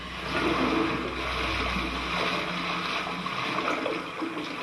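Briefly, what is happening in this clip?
Water splashing and churning as a swimmer in a wetsuit strokes through the surface, heard through a television speaker.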